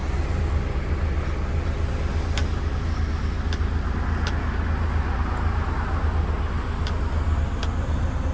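DAF XF106's PACCAR 460 hp Euro 6 diesel idling steadily, a low even hum heard from inside the cab. A few light clicks sound over it.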